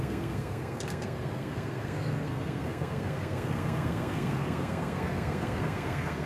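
Steady street din, like traffic, with a low hum. A couple of faint clicks come about half a second in.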